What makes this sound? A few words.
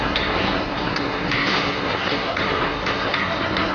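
clicks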